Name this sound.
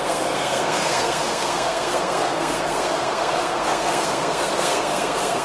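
whiteboard eraser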